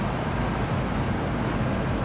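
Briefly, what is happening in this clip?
Steady city street traffic noise: cars driving past, an even wash of engine and tyre sound.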